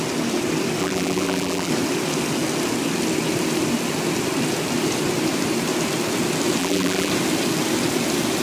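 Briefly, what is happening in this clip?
Steady, even rushing noise with no distinct events, unchanged throughout.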